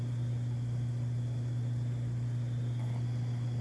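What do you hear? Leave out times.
A steady, unchanging low hum with a fainter higher-pitched whine wavering above it, like a motor or electrical equipment running nearby.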